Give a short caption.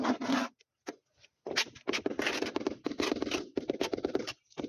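Large ceramic wall tiles being rubbed and worked back and forth by hand into tile adhesive, a fast continuous scraping rub in stretches with short pauses.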